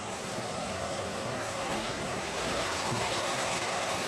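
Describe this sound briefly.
Car assembly-line machinery at the body-and-chassis marriage station: automated carriers and fixtures running with a steady mechanical rumble and hiss, with a few sharp metal clanks.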